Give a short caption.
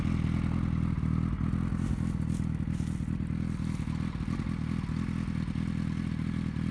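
Suzuki Hayabusa's inline-four idling through a cheap eBay replica Akrapovic shorty slip-on exhaust with its baffle removed.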